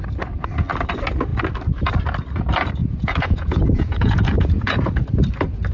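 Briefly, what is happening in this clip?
Steel anchor chain being hauled by hand out of the anchor locker, its links clanking and rattling in quick irregular runs as they pile onto the deck.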